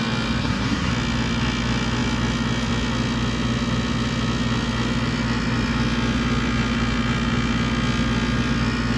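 A steady electrical hum at an even level, with no change in pitch or loudness.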